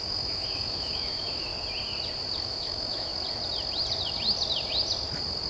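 Steady high-pitched insect drone, like crickets, with a songbird singing a run of quick chirps. The chirps start as slurred falling notes and turn into fast upward-sweeping notes about three and a half seconds in.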